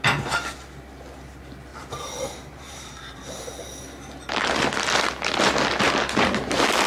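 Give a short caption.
Thin plastic packaging crinkling loudly as hands handle and pull the clear wrap off a cushion.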